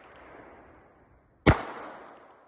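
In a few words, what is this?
revolver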